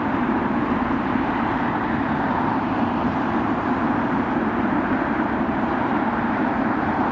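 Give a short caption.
Steady, unchanging roar of distant engines, an even din with no single vehicle or aircraft swelling and fading past.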